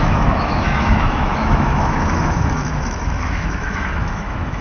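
City traffic on a busy multi-lane street: a steady wash of car engines and tyre noise from passing vehicles, easing slightly toward the end.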